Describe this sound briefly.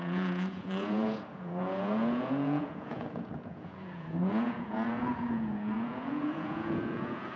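Rally car engines revving hard on a stage, several cars in turn. The pitch climbs through each gear and drops at the shifts and when lifting off, with abrupt changes from one car to the next.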